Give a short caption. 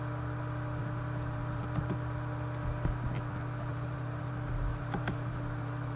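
Computer keyboard and mouse clicks in small scattered clusters, over a steady electrical hum.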